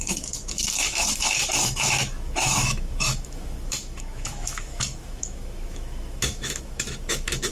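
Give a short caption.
Thin pick scraping leftover broken LCD glass and adhesive off the edges of a smartphone's frame, in quick repeated strokes.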